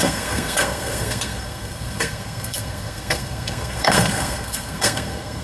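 Scattered light clicks and taps of a screwdriver and metal engine parts as a STIHL MS211 chainsaw engine's crankcase is pried apart, with one louder knock about four seconds in.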